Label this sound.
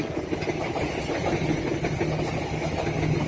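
train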